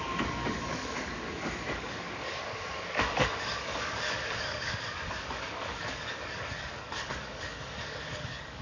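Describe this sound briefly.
JR East E131-500 series electric train pulling away.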